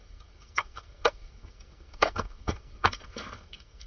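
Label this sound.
tool handling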